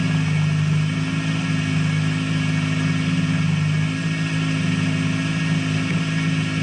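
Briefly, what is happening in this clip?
Rally car's engine idling steadily, heard from inside the cabin.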